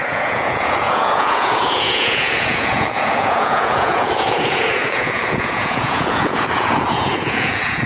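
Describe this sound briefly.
Distant jet roar of an Airbus A350-941 airliner's Rolls-Royce Trent XWB engines at cruise altitude.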